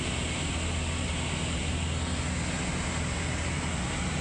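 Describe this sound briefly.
Van's RV-10 light aircraft's piston engine and propeller droning steadily in cruise flight, heard from inside the cabin as a constant low hum under a rush of air noise.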